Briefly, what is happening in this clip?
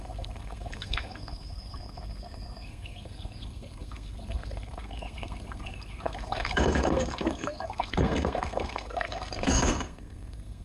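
A string of separate knocks, clinks and short clatters like crockery breaking.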